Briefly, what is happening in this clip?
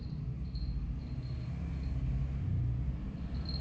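Small bell on a cat's collar tinkling now and then as the cat rolls and kicks on a tile floor.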